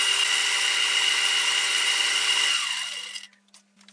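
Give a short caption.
Small wood lathe running with a steady motor whine while a turning chisel scrapes and cuts a spinning wooden handle blank.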